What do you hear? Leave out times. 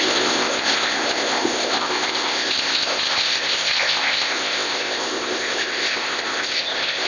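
A steady rushing, hissing noise, the field sound of sea-ice footage.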